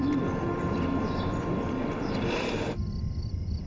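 Outdoor birdsong ambience: a dove cooing and small birds chirping. About three seconds in it cuts off abruptly to a quieter background with a faint, evenly pulsing high chirp.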